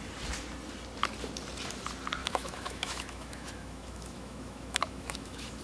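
Corgi puppy eating watermelon from a plate: scattered small wet clicks and smacks of chewing and licking, a few sharper ticks about half a second, a second and a quarter, two and a half seconds and five seconds in.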